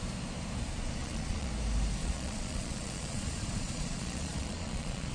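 Steady low rumble and hiss of background noise, with the low rumble swelling briefly about two seconds in.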